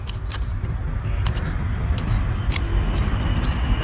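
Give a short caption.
A metal hand tool scraping and raking dry, crumbly soil back into a small hole: gritty scraping with many small clicks of clods and pebbles, growing denser, with a low rumble building underneath.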